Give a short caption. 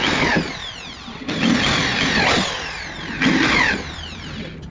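Handheld electric drill boring holes through thin plywood sheet, in about six short bursts separated by brief pauses as it moves from hole to hole.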